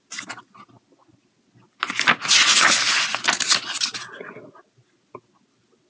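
A page of a small hardcover picture book being turned by hand, with paper rustling and crackling for about two and a half seconds, starting about one and a half seconds in.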